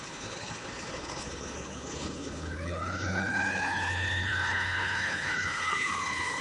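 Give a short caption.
A fire engine's diesel engine running as the rig pulls out.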